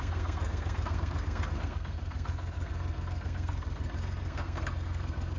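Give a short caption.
Zetor 4718 tractor's diesel engine cold-started at about −5 °C after standing a week, preheated with a flame glow plug: the starter cranks suddenly.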